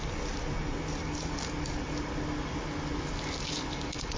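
Fillet knife slicing cobia flesh along the backbone: wet squishing cuts, with a cluster of quick sharp clicks near the end, over a steady low rumble.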